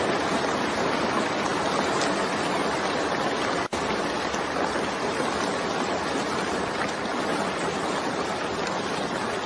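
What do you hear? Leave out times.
Steady rain falling onto a wet, puddled surface: an even hiss of countless splashing drops. It grows gradually a little quieter.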